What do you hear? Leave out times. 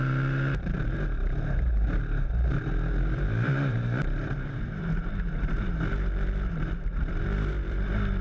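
Honda four-stroke dirt bike engine revving out.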